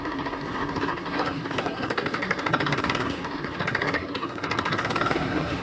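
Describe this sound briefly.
Small electric motor and exposed gear train of a homemade toy tractor running as it tows a trolley, a continuous whirring hum with gear rattle.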